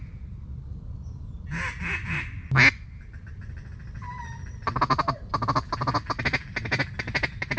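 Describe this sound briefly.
Mallard duck calls blown in several loud strings of rapid quacks.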